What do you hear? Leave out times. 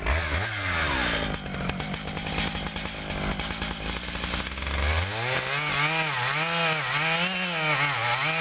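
A Stihl MS 881 Magnum, a big 121.6 cc two-stroke chainsaw being broken in, runs at high revs cutting through a large log, its pitch wavering as the chain bites.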